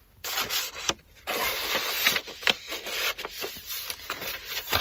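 Stiff paper pages and flaps of a handmade junk journal rubbing and rustling as they are turned over by hand: a short rustle, then a longer one from about one and a half seconds in.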